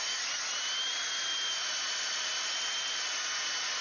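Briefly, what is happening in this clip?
Electric core drill with a 125 mm core bit cutting through hard red brick, together with a vacuum cleaner sucking up the dust at the bit.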